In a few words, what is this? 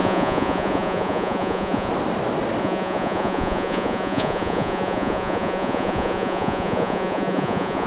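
stream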